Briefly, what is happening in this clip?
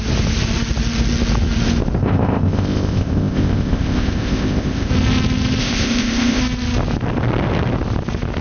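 Quadcopter drone's electric motors and propellers humming in flight, heard through the onboard camera with wind rushing over the microphone.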